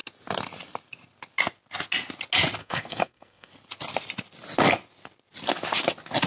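Scissors cutting through the clear plastic bag of a toy set, with the plastic crinkling: a run of short, irregular snips and rustles, the loudest a sharp snip about four and a half seconds in.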